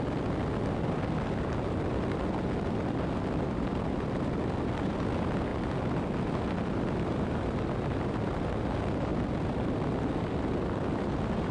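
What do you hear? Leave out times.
Motorcycle cruising at steady highway speed, heard from a camera on the bike: a constant rush of wind buffeting and road noise, low and unchanging, with no gear changes or speed changes.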